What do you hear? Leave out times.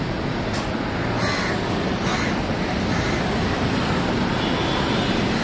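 Steady street traffic noise from passing cars and auto-rickshaws, with crows cawing a few times.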